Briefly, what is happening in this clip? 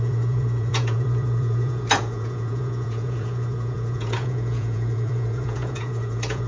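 Vintage Consew 225 industrial walking-foot sewing machine, its motor humming steadily, with scattered sharp clicks from the machine.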